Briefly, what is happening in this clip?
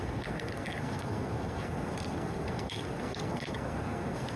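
Young raccoons chewing and picking through spilled garbage: scattered small crunches and crackles at irregular intervals over a steady low hiss.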